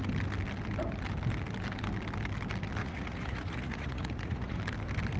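Steady outdoor rushing noise, with fine crackle through it and a low, even hum underneath.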